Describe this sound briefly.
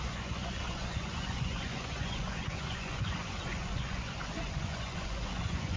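Fountain jets spraying and splashing back into a lake: a steady hiss of falling water with a low rumble underneath.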